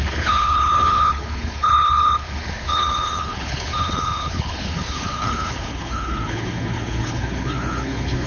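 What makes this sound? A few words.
backup alarm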